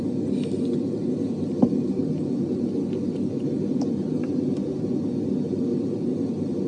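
Steady low rumbling background noise, with a few faint clicks and one sharper click about one and a half seconds in as a lip gloss tube and wand are handled.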